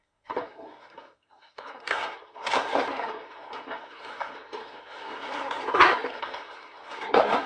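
Cardboard box and plastic wrapping rustling and crinkling as a plastic-wrapped iron and stove stand is pulled out of its box, with two knocks near the end.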